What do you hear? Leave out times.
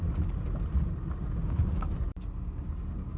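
Inside a pickup truck's cab on a rough dirt track: a steady low rumble of engine and tyres, with frequent small knocks and rattles as the truck jolts over stones and ruts.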